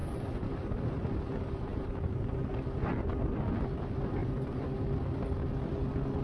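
Motorcycle riding at steady cruising speed: a steady engine note under heavy wind rush on the microphone, the engine pitch rising slightly near the end, with one brief knock about two and a half seconds in.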